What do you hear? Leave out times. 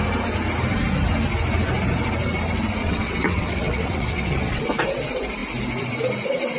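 Steady high-pitched insect chorus in the background, with a few small sharp clicks from hands handling wires and a small circuit board.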